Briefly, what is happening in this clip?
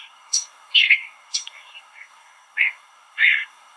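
California thrasher singing.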